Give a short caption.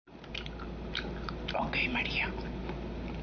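Close mouth and lip sounds with soft whispering, mixed with a few sharper clicks and rustles.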